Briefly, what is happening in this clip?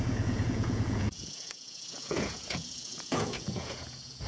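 Dodge Ram 1500 pickup's V8 engine starts suddenly and runs as the truck pulls the loaded utility trailer forward.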